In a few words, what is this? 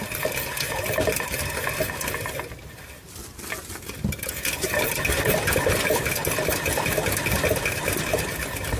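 degu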